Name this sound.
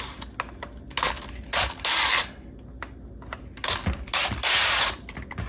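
cordless driver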